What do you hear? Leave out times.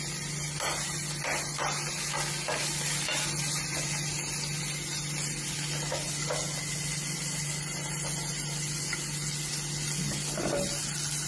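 Chopped onion, ginger and garlic sizzling steadily in hot oil in a nonstick frying pan, with a spatula now and then clicking and scraping against the pan as they are stirred.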